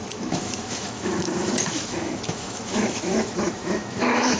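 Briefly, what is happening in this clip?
A litter of border collie puppies making small vocal noises in short scattered runs.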